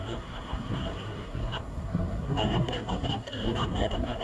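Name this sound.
jet airliner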